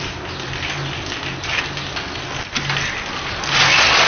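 Metal rattling and scraping from a collapsible steel gate being handled, loudest in a noisy rush near the end, over a steady hiss.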